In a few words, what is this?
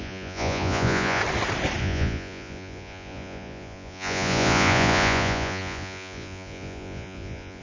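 waves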